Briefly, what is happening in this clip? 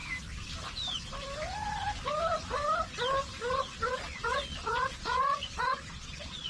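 Chickens clucking.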